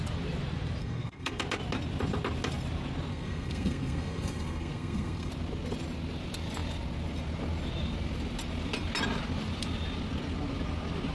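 Two metal spatulas clinking against a frosted steel cold plate as they chop Oreo cookie pieces: a quick run of about seven sharp clinks a little over a second in, and one more near the end, over a steady low hum.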